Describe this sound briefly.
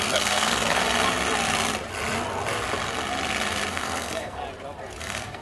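Demolition-derby pickup truck engines running loud, the noise swelling and dipping a few times as the drivers work the throttle while the trucks are hung up together.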